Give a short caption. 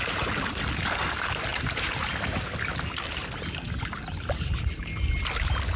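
A dense crowd of feeding carp thrashing at the water surface, making a continuous churning of many small splashes, with a low rumble underneath.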